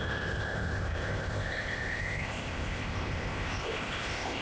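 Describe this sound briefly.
Road traffic passing over the bridge, heard as a steady rumble with a faint engine tone rising and falling through it.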